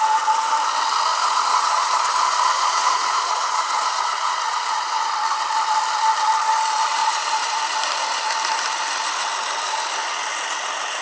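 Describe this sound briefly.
O gauge model train running on garden-railway track.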